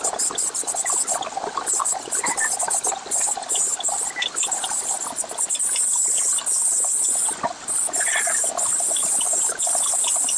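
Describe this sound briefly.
Airbrush hissing in short, uneven bursts while paint is sprayed.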